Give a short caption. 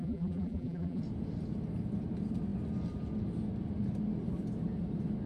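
Steady low cabin rumble of an Airbus A350-900 taxiing slowly, its Rolls-Royce Trent XWB engines running at idle and heard through the fuselage from a seat over the wing.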